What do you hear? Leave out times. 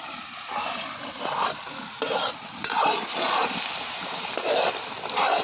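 Metal ladle stirring a watery curry masala in a large metal kadai, scraping and sizzling in patches, with several sharp clinks of the ladle against the pan.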